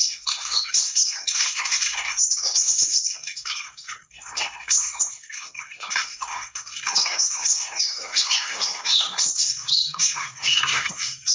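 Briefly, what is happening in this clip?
A caged konin songbird singing a rapid, non-stop chattering trill ('trotol') of high, dense notes, in long runs with brief pauses.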